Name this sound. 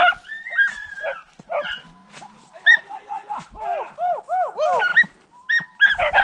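dog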